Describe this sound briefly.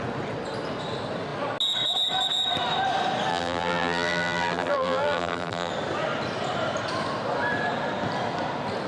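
Indoor basketball gym ambience: many overlapping voices chattering in a large echoing hall, with a basketball bouncing on the hardwood court.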